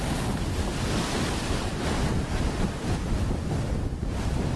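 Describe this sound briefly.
Sea surf breaking and churning over a rocky shore, a steady loud wash of water, with wind buffeting the microphone.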